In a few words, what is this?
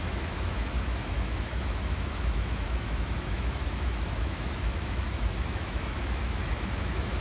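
waterfall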